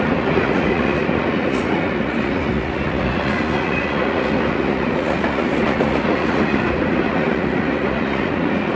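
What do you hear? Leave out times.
Double-stack intermodal well cars of a freight train rolling past: a steady, loud rumble and clatter of steel wheels on the rails.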